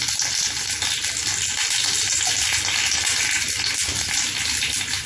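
Mustard seeds and curry leaves sizzling in hot oil in a stainless steel pan, a steady hiss full of tiny rapid pops. The seeds are spluttering, the sign that the oil is hot enough and the tempering is done.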